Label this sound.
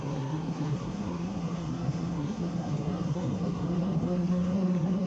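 jet engine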